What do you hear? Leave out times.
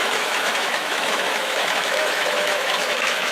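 Model railway train running along the track: a steady rolling and motor noise with scattered light clicks.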